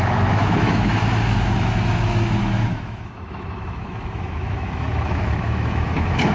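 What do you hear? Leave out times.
Diesel tractor engines running hard under load as one Swaraj tractor pulls another, stuck in mud with its trolley, by a chain.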